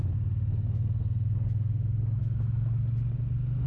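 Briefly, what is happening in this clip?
Triumph Bonneville T120's 1200 cc parallel-twin engine running on the move.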